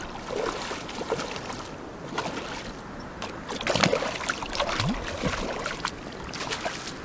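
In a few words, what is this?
fish splashing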